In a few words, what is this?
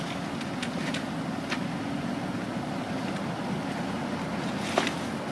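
rumble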